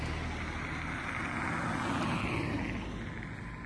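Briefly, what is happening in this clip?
A few passenger cars driving past one after another, their tyre and engine noise swelling and fading.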